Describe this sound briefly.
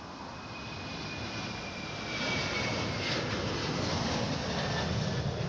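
Boeing 737-900's CFM56-7B turbofan engines at takeoff thrust as it climbs out overhead.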